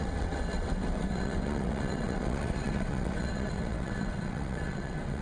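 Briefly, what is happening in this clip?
Union Pacific freight train passing: steady rumble of diesel locomotives and wheels on the rails.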